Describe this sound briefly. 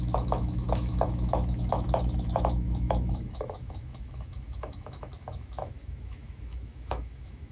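Robotic fish toys swimming in a plastic tub of water, giving off a run of small ticks as their tails beat.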